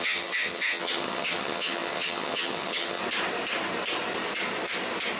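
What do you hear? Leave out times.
Hand-tool work on wall-mounting hardware.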